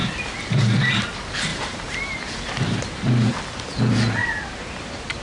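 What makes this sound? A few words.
puppy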